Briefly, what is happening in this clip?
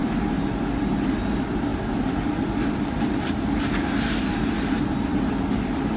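Steady low background hum with faint handling rustles and clicks.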